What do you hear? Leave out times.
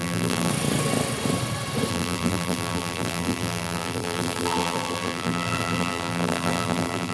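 Motorcycle engines running at low speed in a crawling procession, with a fluttering wind rumble on the microphone.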